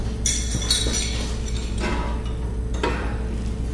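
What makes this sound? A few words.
hand tools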